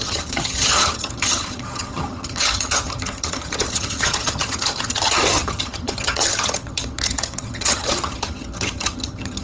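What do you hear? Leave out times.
Foil Pokémon booster-pack wrappers crinkling and being torn open, in scattered bursts.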